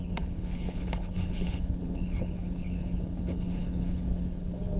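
Steady low hum over rumbling outdoor background noise, with a few faint clicks.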